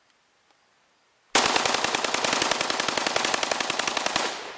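WASR-10 AK-type rifle in 7.62×39 bump-fired through a bump-fire stock: a rapid, unbroken string of shots, more than a dozen a second, starting about one and a half seconds in and lasting about three seconds, then the echo dies away.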